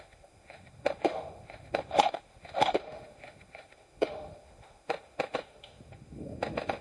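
Airsoft rifle fired in single shots, a dozen or so sharp cracks at an uneven pace, some in quick pairs and a short burst of three near the end.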